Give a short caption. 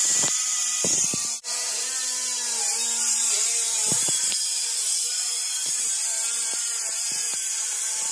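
Angle grinder with a diamond disc cutting into a granite countertop, its motor pitch sagging and recovering as the blade bites into the stone.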